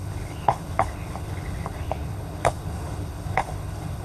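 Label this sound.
taps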